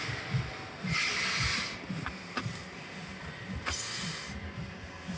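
Handling noise from a handheld camera moved around inside a car cabin: irregular low thumps and a brief rustle, with a few sharp clicks, the loudest about three and a half seconds in.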